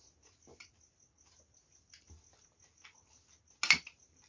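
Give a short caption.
Close-up eating sounds: soft chewing and the small wet clicks of fingers mixing rice with curry.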